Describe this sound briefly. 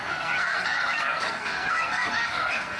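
A large flock of geese calling continuously, a dense chorus of many overlapping honks.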